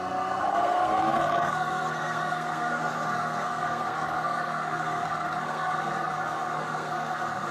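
Triumph Tiger 800 XRt's three-cylinder engine accelerating, its revs climbing for about two seconds, then holding steady at cruising speed.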